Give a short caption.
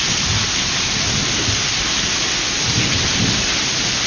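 Thunderstorm at night: low rolling thunder.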